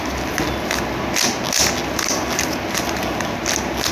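Plastic 3x3 Rubik's cube being turned quickly by hand, its layers clicking round in an irregular string of clicks, two louder ones about one and a half seconds in.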